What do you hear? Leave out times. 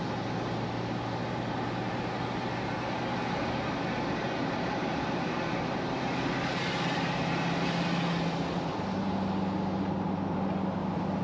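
Motor vehicle driving, with the engine's steady low drone over road noise.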